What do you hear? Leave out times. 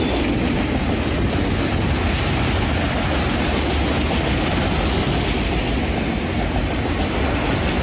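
Autorack freight cars of a vehicle train rolling past close by: a steady loud rumble with steel wheels clattering over the rail joints.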